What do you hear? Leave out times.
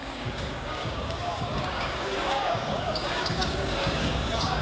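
Basketball game on a hardwood gym court: the ball bouncing as it is dribbled.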